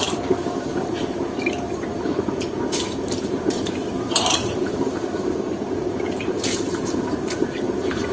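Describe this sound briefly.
Handfuls of soaked rice dropped by hand into a steel pot of boiling spiced water, over a steady bubbling of the pot. Four sharp splashes.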